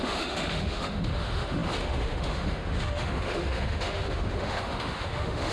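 Wind buffeting the microphone, over choppy water lapping and splashing against the kayak hull and bridge pilings.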